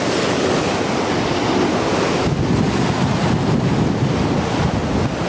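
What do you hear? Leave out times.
Rough storm-surge sea: heavy surf breaking and churning against a seawall in a continuous rushing roar, with wind buffeting the microphone.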